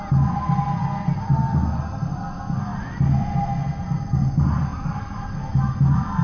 Tengatangi, Atiu Island, Cookinseln - Evening in the village.
People singing and drumming somewhere in the village. Recorded with a Sound Devices 702 field recorder and a modified Crown - SASS setup incorporating two Sennheiser mkh 20 microphones.
Kūki Āirani